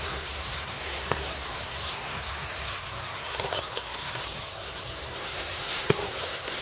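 Footsteps and the rustling of tall dry grass stems brushing against clothing as people push through the grass, faint and uneven, with scattered small clicks.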